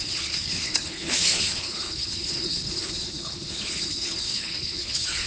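Insects chirring in a steady, high, continuous drone, over a low rumble of microphone and handling noise, with a brief rustle about a second in.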